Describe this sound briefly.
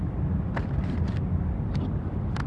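Steady low outdoor background rumble picked up by the press-conference microphones.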